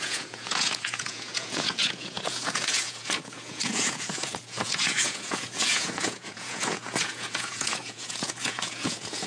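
Paper and loose items being rummaged through by hand, giving irregular rustling, crinkling and knocks, with handling bumps on the microphone.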